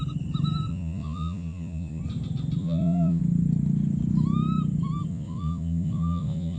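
A baby monkey calling with short, high, arched cries repeated in quick runs of four or five, a few of them lower and longer, over a steady low hum.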